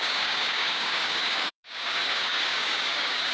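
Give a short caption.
Hailstones pelting the ground in a heavy hailstorm: a dense, steady hiss of many small impacts.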